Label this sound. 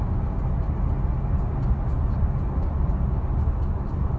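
background rumble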